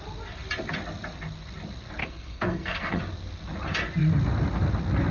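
Light clicks, taps and scrapes of hand tools and a marker on the car's sheet metal. There is a sharp click about four seconds in, followed by a louder, duller thumping for about a second.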